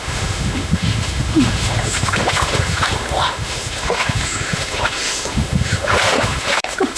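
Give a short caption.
Stream water splashing and sloshing as a hooped mesh fish trap is hauled and shaken in the shallows: a few sharp splashes.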